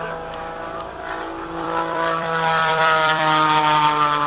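Single-engine propeller aerobatic plane's engine running at high power through a smoke-trailing dive and low pass, getting louder about two seconds in as it comes closer.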